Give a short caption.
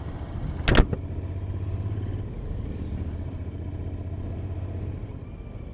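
Royal Enfield Interceptor 650's parallel-twin engine running steadily on the move.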